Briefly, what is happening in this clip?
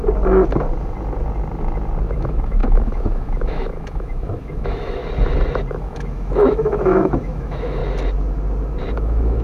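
Inside a car's cabin in the rain.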